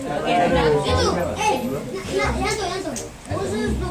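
Children and adults talking over one another, with no clear words.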